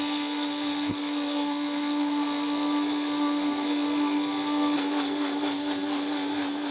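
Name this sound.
blender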